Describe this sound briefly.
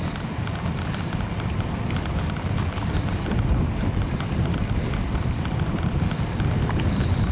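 Wind buffeting the camera microphone as it moves along the path.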